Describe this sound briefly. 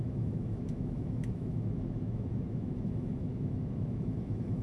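Steady low rumble of jet engines and rushing air inside an airliner cabin on its descent to land.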